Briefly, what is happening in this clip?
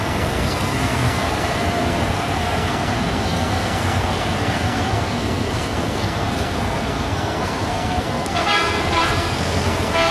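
Diesel train locomotives rumbling steadily.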